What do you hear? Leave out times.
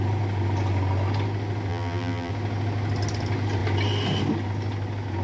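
Diesel engines of a Mahindra farm tractor and a JCB backhoe loader running steadily at idle, a deep even hum.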